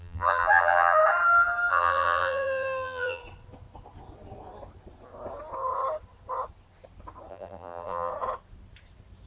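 A rooster crows once, a long cock-a-doodle-doo of about three seconds that drops in pitch at the end. It is followed by a few shorter, rough clucking calls.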